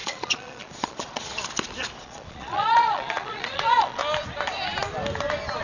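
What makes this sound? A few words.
tennis rally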